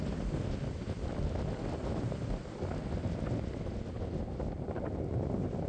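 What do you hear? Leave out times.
Wind buffeting the microphone in gusts, over the steady wash of rough surf breaking on a shingle beach.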